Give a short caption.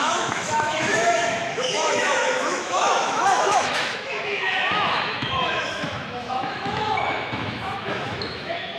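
Basketball game on a hardwood gym floor: many short sneaker squeaks as players cut and stop, the ball bouncing, and spectators' voices ringing in the large hall.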